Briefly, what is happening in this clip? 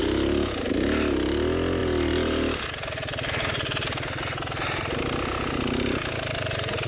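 Enduro dirt bike engine revving up and down in uneven bursts at low speed on a steep, technical track.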